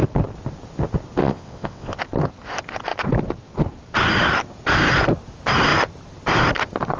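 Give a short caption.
2x4 wooden boards being shifted and fitted on a workbench: irregular scrapes and knocks of wood on wood and on the bench top.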